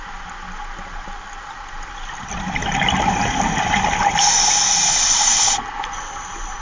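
Scuba regulator breathing underwater: a rush of exhaled bubbles starts about two and a half seconds in and lasts about three seconds, with a high hiss near its end.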